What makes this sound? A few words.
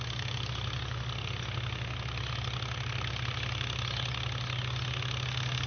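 engine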